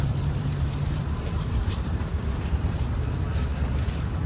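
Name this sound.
train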